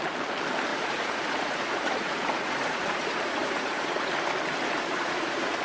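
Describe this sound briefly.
Small mountain stream running shallow over stones and through little cascades, a steady rushing babble with no change throughout.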